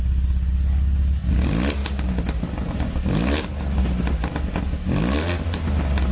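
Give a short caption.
Porsche 958 Cayenne GTS MK2's 3.6-litre twin-turbo V6 through a straight-piped mid exhaust section, idling with a deep rumble and revved again and again. Most throttle blips are short, each rising and falling in pitch.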